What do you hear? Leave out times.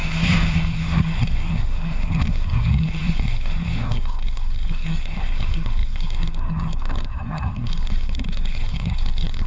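Rallycross car's engine running under hard throttle with tyre and gravel noise over a dirt course, heard from inside the car, with short knocks from bumps and stones.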